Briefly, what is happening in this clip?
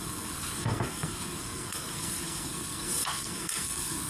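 Raw pork cubes sizzling as they go into hot oil in a frying pan, with a metal spoon scraping, clinking and knocking against the bowl and pan as the meat is tipped in and stirred.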